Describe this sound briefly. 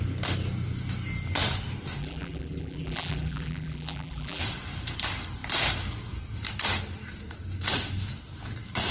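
Hand blade cutting through thick, tall weeds.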